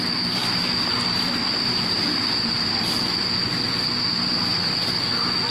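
Insects shrilling in one steady high tone, over a low hum, with a few faint clicks.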